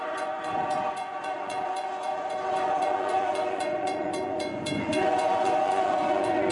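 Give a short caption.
Loaded freight cars rolling past with a steady rushing rumble and the clack of wheels over rail joints.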